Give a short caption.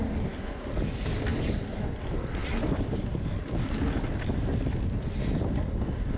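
Wind buffeting a camera microphone on a bicycle ridden fast on a trail: a steady rumbling rush, with scattered rattles and clicks throughout.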